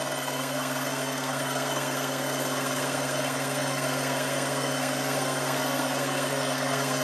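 Vitamix blender motor running steadily at high speed (setting 8) with an Aer disc container, whipping egg yolks while melted butter is drizzled in to emulsify a hollandaise sauce; it grows slightly louder toward the end.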